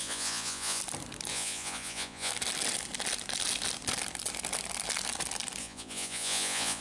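Thin clear plastic bag crinkling continuously as it is squeezed and turned in the hands, with small plastic toy pieces shifting inside.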